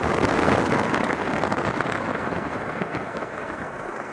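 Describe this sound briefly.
Kart engine running at racing speed, rising and falling in pitch as the kart accelerates out of corners and slows into them, under a loud rush of wind and road noise.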